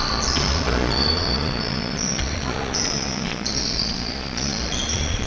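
Basketball bouncing on a hard indoor court during play, with sneakers squeaking briefly and repeatedly on the floor, all echoing in a large hall over a steady low rumble.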